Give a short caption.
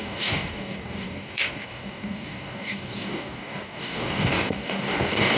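Knuckles cracking close up on a clip-on lapel microphone: a string of sharp, irregular pops, some very loud.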